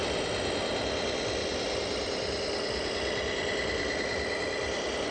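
Radio-controlled 8x4 tipper truck driving slowly, its engine sound running steadily like a diesel idling, with no sudden sounds.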